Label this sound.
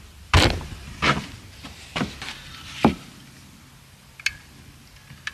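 lumber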